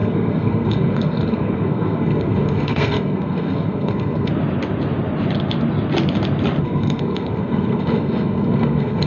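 Scissors and a cardboard parcel being handled while the box is opened: one sharp click about two and a half seconds in, then a few fainter clicks and taps, over a steady low hum.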